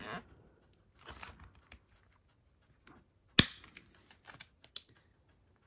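Light handling of a Blu-ray digipack's plastic disc trays and discs: faint rustles and taps, with one sharp click a little past halfway and a smaller click near the end.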